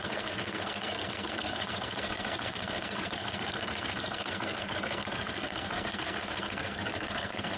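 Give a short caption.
Small Stirling engine heated by four candles running steadily, its moving parts clattering in a fast, even rhythm, with an occasional louder click.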